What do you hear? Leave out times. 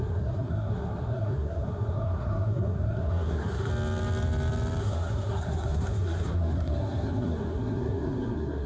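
Yamaha MT-10's crossplane inline-four engine under load while riding, its note climbing steadily.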